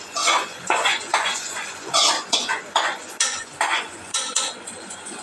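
Steel spoon scraping and knocking against a small metal tempering pan as fried tempering is emptied into a pot of curry: repeated short metallic scrapes, about two a second.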